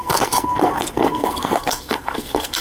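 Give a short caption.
Close-miked eating of raw marinated shrimp: wet sucking at the shells, shell cracking and peeling, and chewing, as a dense run of small clicks and smacks with a few longer slurps.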